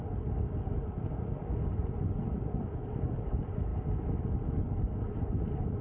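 Steady rushing of wind on the microphone of a camera riding on a moving road bike, mixed with the hum of the Canyon Ultimate CF SL's tyres rolling on asphalt.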